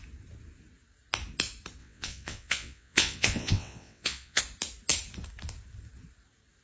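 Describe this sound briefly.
Two hairless cats play-fighting on a couch: a string of sharp clicks and taps in irregular clusters, with soft thumps underneath.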